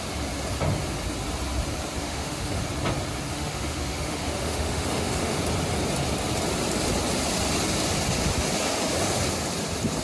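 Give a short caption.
A WashTec EasyWash rollover car wash running: its gantry travels on its rails while the green SofTecs brushes spin against the car and water sprays, making a steady whirring, splashing noise.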